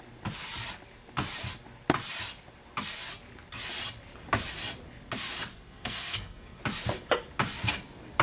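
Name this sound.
ski brush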